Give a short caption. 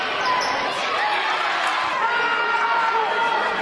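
A basketball bouncing on a gym court during live play, with a few sharp knocks, under the steady hubbub of many voices from players and crowd.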